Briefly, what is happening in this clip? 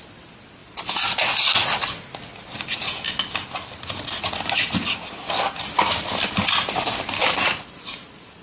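Packaging being handled: the cardboard tray of a smartphone box and plastic-wrapped accessories rustling and crinkling as a hand digs the charger out.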